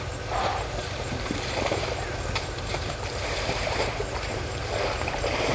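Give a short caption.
African elephants sloshing and splashing in a mud wallow.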